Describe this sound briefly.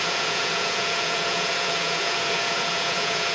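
Cloudray QS-50 50 W fiber laser engraver running a slow marking pass on steel: a steady whirring hum with a faint steady tone.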